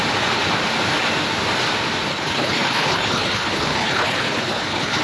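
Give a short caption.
Tin-sheet printing line with UV curing oven running: a steady, loud rushing machine noise.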